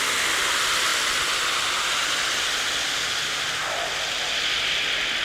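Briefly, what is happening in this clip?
Four-blade rotor of an electric Align T-Rex 500 Pro RC helicopter spinning down on the ground, with a steady rush of blade noise that slowly fades.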